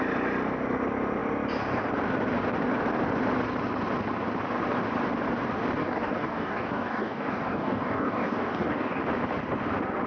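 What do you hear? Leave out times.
KTM 640 Adventure's single-cylinder engine running while riding, with wind and road noise; the engine note shifts a few times as the speed changes.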